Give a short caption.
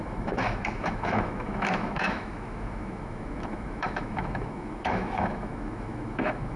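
A run of irregular plastic clicks and knocks from handling an HP DeskJet 2130 inkjet printer: its front cartridge access door is opened and ink cartridges are taken from the carriage and set on the lid.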